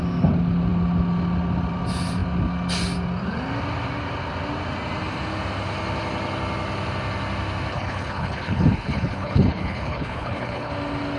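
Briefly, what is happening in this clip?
Dump truck's diesel engine running under load while the hydraulic hoist raises the dump bed.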